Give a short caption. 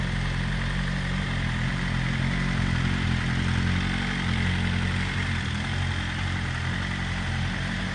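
BMW M1000RR's 999 cc inline-four idling steadily through its Akrapovic exhaust, loud and with no revving.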